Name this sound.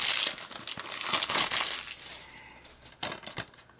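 shrink-wrap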